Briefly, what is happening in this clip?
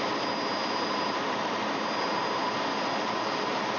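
Helicopter in flight heard from inside the cabin: loud, steady engine and rotor noise with several constant whining tones over a dense rushing hiss.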